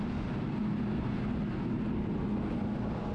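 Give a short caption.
Three Yamaha 300 V6 four-stroke outboard motors running steadily at cruising speed, with wind buffeting the microphone.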